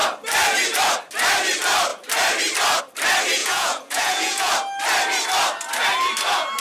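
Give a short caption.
A crowd of football fans celebrating a goal.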